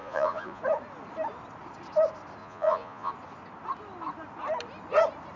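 Shetland sheepdog barking in short, high-pitched yips, about a dozen at uneven intervals, loudest near the end.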